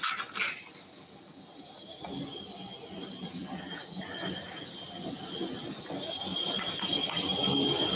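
Steel surgical instruments clicking a few times, then a steady high-pitched whine that grows louder toward the end.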